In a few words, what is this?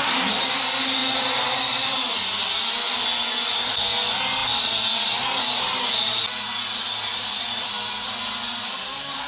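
drone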